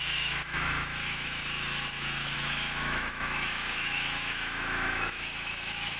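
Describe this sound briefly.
Electric arc welding on a steel pipe: the arc's steady crackle and hiss, with a low steady hum underneath.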